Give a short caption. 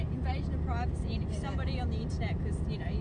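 Steady low road and engine rumble inside a moving car's cabin, under a woman talking.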